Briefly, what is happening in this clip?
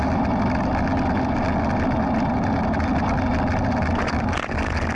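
Steady wind noise on the microphone of an action camera carried by a running runner, a low rush with the jostle of the stride. It dips briefly.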